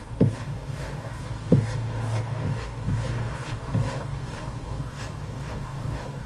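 A Siberian husky puppy's claws clicking and scrabbling on a slippery floor as it runs in place, straining against its leash. A few dull thumps fall among the clicks, over a steady low hum.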